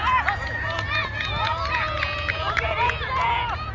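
Children's voices shouting and calling out during a youth soccer game, many short overlapping high calls, over a steady low rumble.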